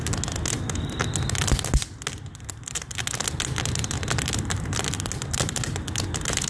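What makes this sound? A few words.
wood fire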